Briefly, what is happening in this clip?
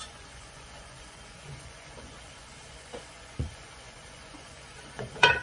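Sliced vegetables dropping by hand from a stainless-steel bowl into a steel pot of simmering broth, with a few short clinks and knocks of metal on metal.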